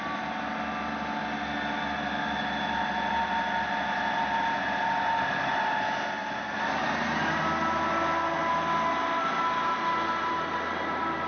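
Two coupled ScotRail Class 158 diesel multiple units running in alongside the platform close by: a loud, steady rumble of engines and wheels with several whining tones over it. The pitch of the whine shifts about six and a half seconds in.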